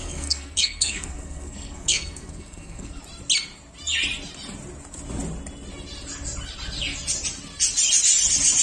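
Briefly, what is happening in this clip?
A flock of budgerigars chirping and chattering, with many short sharp chirps and brief wing flutters.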